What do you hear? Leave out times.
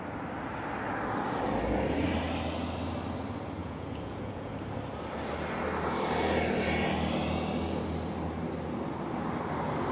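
Road traffic passing close by: about five vehicles go by one after another, each swelling and fading away.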